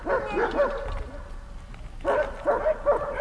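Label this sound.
dog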